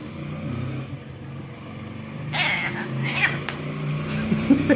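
Domestic cat meowing twice, about two and a half and three and a half seconds in, over the steady low hum of a motor vehicle engine. Near the end a quick run of short, evenly spaced pulses starts.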